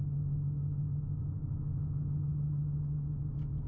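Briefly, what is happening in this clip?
Chevrolet 6.0L Vortec V8 with an aftermarket side-dump exhaust, a loud low drone under way. Its pitch creeps up slowly.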